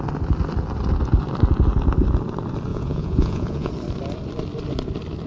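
Wind rumbling and buffeting on the microphone in irregular low thumps, with faint voices of onlookers here and there.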